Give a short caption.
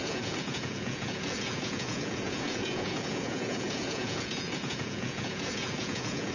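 Several toy trains running on plastic track: a dense, steady clatter of their wheels rolling over the rails and joints.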